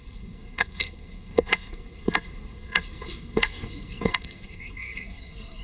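Kitchen knife chopping ginger on a wooden board: about nine sharp knocks of the blade on the wood at an uneven pace, stopping about four seconds in.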